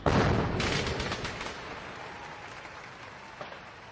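Fireworks: one loud bang about a quarter second in, then a quick run of crackles that fades away over the next couple of seconds.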